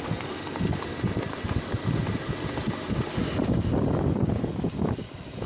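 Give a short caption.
Wind buffeting the microphone in irregular gusts over a running vehicle engine, recorded while moving alongside a cantering horse.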